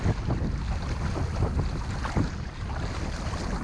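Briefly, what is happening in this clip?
Wind buffeting the microphone on a moving kayak.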